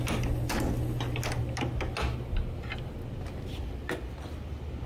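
Scattered sharp clicks and taps, about a dozen of them at uneven intervals over the first three seconds, then one louder knock about four seconds in, over a low hum.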